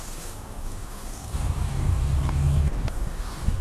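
Outdoor city street ambience: a low rumble swells for a second or two in the middle, with a few faint clicks.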